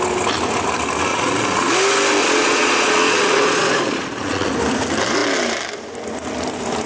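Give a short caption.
Drag race car engine running loud and rough at the starting line, revved up several times with the pitch climbing and falling.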